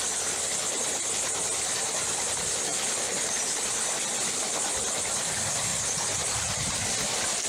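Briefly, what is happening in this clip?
Steady insect chorus: a constant high-pitched drone over an even hiss.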